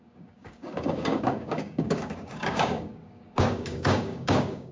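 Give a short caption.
Sheet metal and tools being handled while a patch panel is fitted to a Volkswagen Super Beetle body for tack welding.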